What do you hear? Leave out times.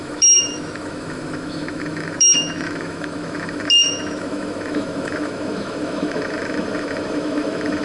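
Touch-control panel of a glass-ceramic hob beeping as its keys are pressed to set the heat level and timer.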